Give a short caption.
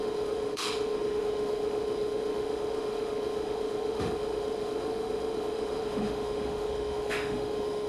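Steady electrical machine hum from the running induction-heater bench equipment, with a few sharp clicks and knocks.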